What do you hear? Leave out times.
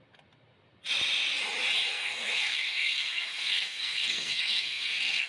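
Compressed air hissing from a hand-held air gun as carburetor parts are blown clean.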